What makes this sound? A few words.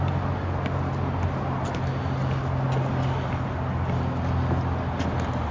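engine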